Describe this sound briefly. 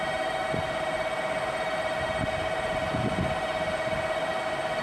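Electric train approaching from a distance, heard as a steady high hum of two close tones that slowly grows louder.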